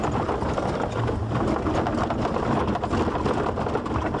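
Inside a Jeep's cabin on a rough, rutted dirt track: engine and tyre noise with a steady stream of knocks and rattles from the body and suspension jolting over the bumps.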